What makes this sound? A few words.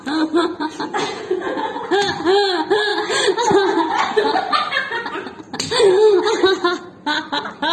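laughter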